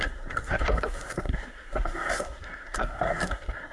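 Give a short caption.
Paint roller loaded with white paint being rolled back and forth in a plastic paint tray.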